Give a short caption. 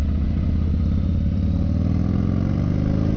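1985 Harley-Davidson FXRT's V-twin engine idling steadily at a stop.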